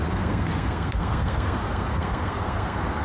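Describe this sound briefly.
Outdoor background noise: a steady low rumble with a few faint clicks.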